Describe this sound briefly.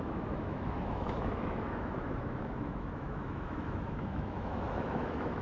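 Road traffic with a steady low rumble of wind on the microphone; several vehicles swell and fade as they pass.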